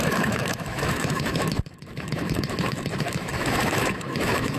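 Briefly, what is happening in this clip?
Bicycle freewheel hub ticking rapidly and continuously as the bike coasts, over road and wind rush.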